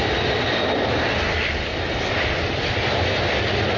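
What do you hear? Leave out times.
Jet airliner engines running at high power.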